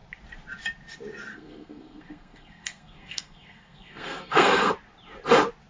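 A cloth rag wiping and handling a metal carburetor: scattered light clicks and rustles, then two louder bursts of rushing, rubbing noise, a longer one about four and a half seconds in and a short one just after five and a half.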